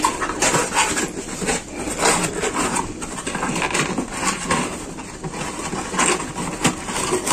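Cardboard boxes being handled: a run of soft, irregular scrapes, taps and rustles as a phone's retail box is pushed into a cardboard shipping box and the flaps are worked closed.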